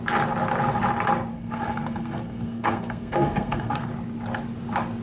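Pecan halves clicking and scraping against a pan as they are stirred with a silicone basting brush to coat them in melted butter, irregular light knocks over a steady low hum.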